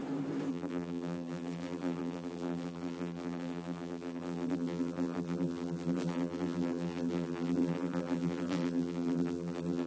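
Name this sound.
hum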